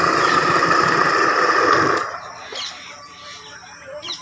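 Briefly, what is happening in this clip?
Water pump motor running steadily.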